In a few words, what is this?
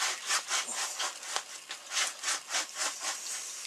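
hide rubbing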